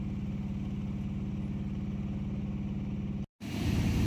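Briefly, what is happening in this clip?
A machine motor running with a steady, even drone while hydraulic jacks lift a heavy load.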